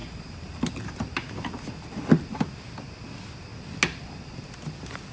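Scattered light clicks and taps from a Chevrolet Silverado's plastic side-pillar trim panel being pried loose by hand and with a flathead screwdriver, about seven in all, the loudest about two seconds in. The clicks are the panel's retaining tabs popping free.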